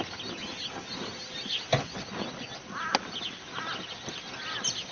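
Birds calling in the bush, many short high chirps overlapping, with a few faint sharp clicks.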